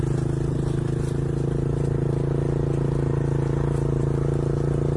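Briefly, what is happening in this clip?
Motorcycle engine running steadily at an even speed while riding, with a constant low pitch that neither rises nor falls.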